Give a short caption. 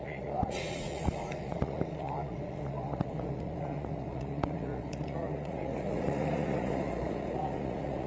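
A steady vehicle engine hum under indistinct voices.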